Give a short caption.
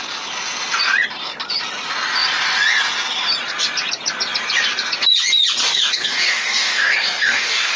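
Cockatiels chirping: many short, rising calls, one after another, over a steady hiss.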